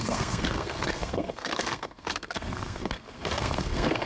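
Close rustling and irregular clicks of fishing tackle being handled while a lure is changed.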